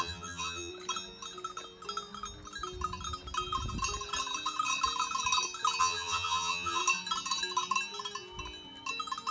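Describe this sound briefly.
Many goat bells jangling and clanking together without a break as a herd of goats walks in a tight group, with a few dull low thumps among them.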